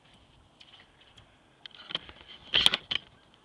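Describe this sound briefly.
Camera handling noise: scattered faint clicks.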